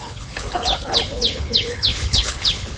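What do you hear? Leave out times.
Birds calling.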